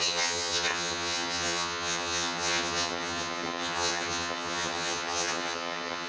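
Sugar syrup for gulab jamun heating to a boil in a steel pot, a steady noise, while a metal slotted spoon stirs it and clinks against the pot several times, most sharply about half a second and half a second in.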